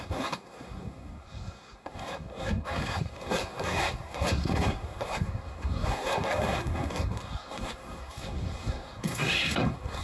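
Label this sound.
jigsaw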